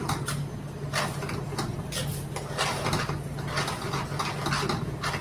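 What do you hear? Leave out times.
A metal ladle clanking and scraping against a wok as food is stirred and tossed over a gas burner, with frequent sharp clinks throughout. A steady low hum runs underneath.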